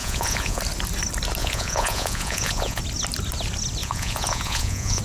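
A hand squishing raw chicken pieces through a thick yogurt marinade in a steel bowl: irregular wet squelches and clicks. Faint high chirping repeats in the background.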